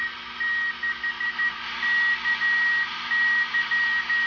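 Morse code (CW) received on a vintage National SW-54 tube shortwave radio with its BFO on: a steady high beep keyed on and off in dots and dashes over a hiss of band noise.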